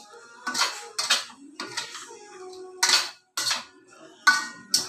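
Metal spoon scraping and clanking against a stainless steel wok as chicken pieces are stirred, about eight uneven strokes.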